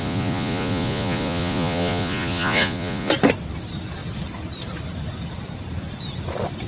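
Steady high chirring of crickets, with two sharp knocks about half a second apart, about two and a half seconds in, from a steel mug being handled at a metal camp table.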